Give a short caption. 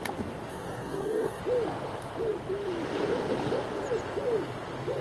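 A bird calling.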